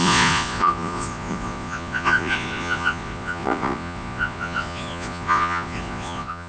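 Chickens clucking in short scattered calls, with a sharp knock about half a second in.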